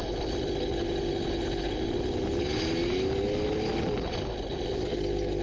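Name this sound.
boat engine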